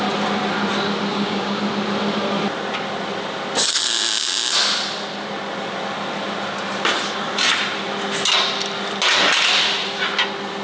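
Steel strap being forced and clamped by hand around a curved steel frame piece: scattered sharp metal clinks and taps, a hiss lasting about a second about three and a half seconds in, and a steady low hum underneath.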